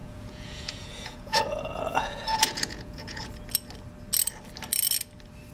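A ratchet wrench turning a stud remover on a tight cylinder-head stud in a Perkins 203 diesel block, making metallic clicks and rasps. There is a short pitched creak about one and a half seconds in, then a few sharp ratchet clicks near the end.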